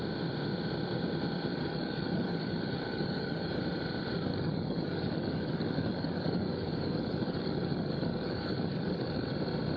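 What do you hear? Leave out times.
Steady rush of wind and road noise on an action camera's microphone while riding along a street.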